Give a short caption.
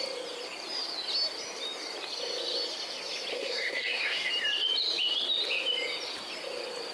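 Outdoor nature ambience.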